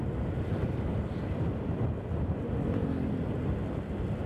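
Steady wind rush and engine and road rumble from a motorcycle being ridden, picked up by its action camera's microphone, with a faint engine tone from passing traffic about three seconds in.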